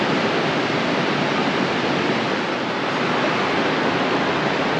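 Steady rushing of falling water from a nearby waterfall: an even, unbroken hiss that holds at one level throughout.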